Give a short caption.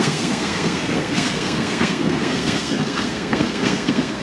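6Dg diesel shunting locomotive with an empty tank wagon and two empty open coal wagons passing: its diesel engine grows steadily louder as it approaches.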